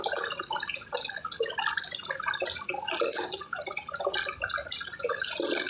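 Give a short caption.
Water pouring from a small spillway into a garden koi pond, splashing and trickling steadily.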